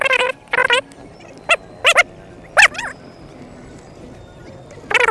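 An animal calling repeatedly in high-pitched cries: three longer wavering calls, then three short sharp yelps, after which it falls quiet.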